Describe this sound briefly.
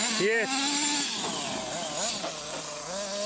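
Small nitro glow engines of radio-controlled monster trucks revving up and down as they are driven, the pitch rising and falling again and again with the throttle.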